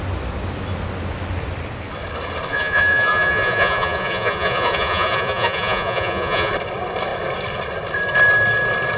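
City street ambience: a low traffic rumble and steady noise, with a short clear ring about two and a half seconds in and again near the end.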